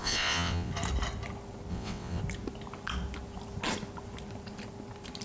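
Someone biting into and chewing a piece of salted, grilled veal, with crunching mouth sounds in the first second and a half and two sharp clicks about three and four seconds in.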